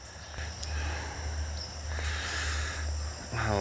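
A low, steady rumble with faint crickets chirping in the background.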